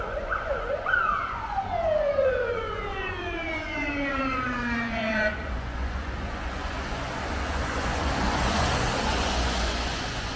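Emergency-vehicle siren in a fast yelp, about two sweeps a second, then one long tone that falls from high to low over about four seconds and stops. Street traffic noise with a low engine rumble follows.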